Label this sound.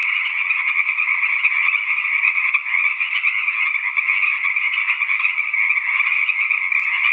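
frog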